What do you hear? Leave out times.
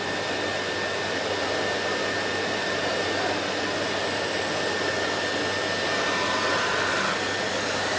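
CNC router's spindle and dust extraction running with a steady whir.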